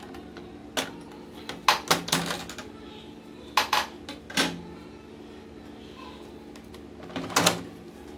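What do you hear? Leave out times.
Sharp plastic clicks and knocks, about eight at irregular intervals, as an HP LaserJet colour printer's plastic covers and its transfer belt assembly are handled against the chassis, over a faint steady hum.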